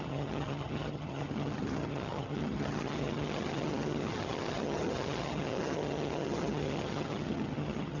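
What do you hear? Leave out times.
Wind buffeting the onboard camera microphone of a Hawk Sky RC model airplane in flight, over the drone of its electric motor and propeller.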